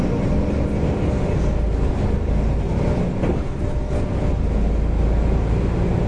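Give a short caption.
Mercedes-Benz O530 Citaro city bus heard from inside the passenger cabin while driving: steady low engine and road rumble, with an engine hum that shifts in pitch.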